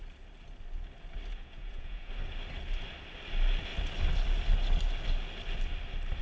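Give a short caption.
Trek Remedy mountain bike descending a dirt trail, heard from a helmet camera: wind rumble on the microphone mixed with tyre noise on the dirt and the rattle of the bike.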